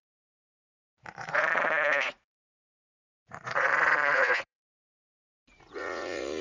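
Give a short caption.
Sheep bleating.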